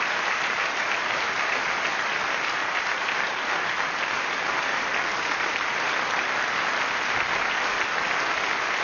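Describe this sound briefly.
Large audience applauding steadily and without a break in a large church.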